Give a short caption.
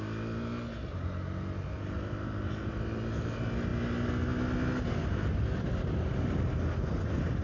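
Motorcycle engine accelerating hard in a drag race.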